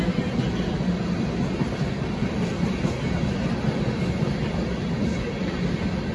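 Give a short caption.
Freight train of tank cars rolling past, with steady wheel-and-rail noise and faint clicks from the wheels.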